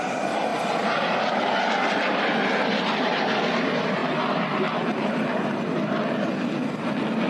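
Fighter jet's engines flying past overhead: a steady rushing jet noise with no clear rise or fall.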